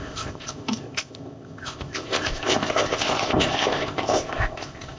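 Plastic snack bag crinkling and rustling in irregular bursts as it is handled on a table, with one loud thump about three and a half seconds in.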